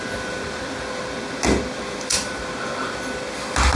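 Wooden-handled rubber stamp being pressed down onto a passport page on a table, giving a few short, light taps: two about a second and a half to two seconds in, and a quick pair near the end, with quiet room tone between.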